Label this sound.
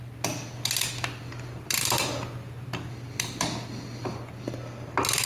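ratchet wrench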